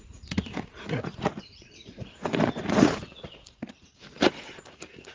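Scissor blade drawn along the taped seam of a cardboard box, slitting the packing tape: irregular scraping and rustling with sharp clicks. The loudest scrapes come about two and a half seconds in and again at four and a half.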